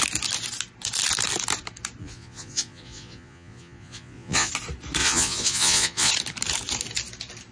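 Foil wrapper of a trading card pack being torn and crinkled, in two spells: over the first couple of seconds and again about halfway through, with quieter handling of the card stack in between.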